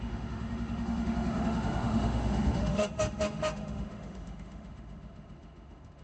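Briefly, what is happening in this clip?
Kenworth T802SF truck's diesel engine and tyres growing louder as it approaches and passes.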